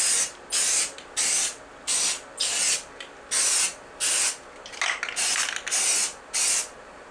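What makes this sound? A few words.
spray can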